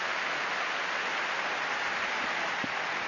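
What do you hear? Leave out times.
Large audience applauding steadily, a dense continuous sound of clapping.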